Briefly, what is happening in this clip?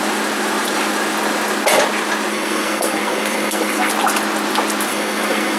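A whole chicken tipped into a stainless-steel stockpot of boiling water and dipped.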